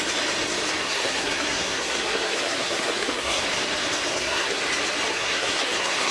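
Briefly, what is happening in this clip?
Freight train of covered hopper cars rolling past: a steady rumble and clatter of steel wheels on rail, with brief high wheel squeals now and then.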